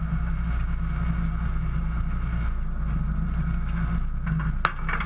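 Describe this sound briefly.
4x4's engine running at a steady low drone with tyre and driveline noise as it crawls through snow, heard from a camera on the hood.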